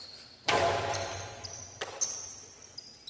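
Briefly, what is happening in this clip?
Jai-alai pelota cracking against the fronton walls and the players' cestas during a rally: a series of sharp hits.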